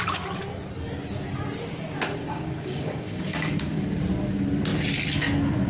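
Warm milk poured from a small cup into a glass mixing bowl, a splashing, running pour, followed by a few short louder noises near the end.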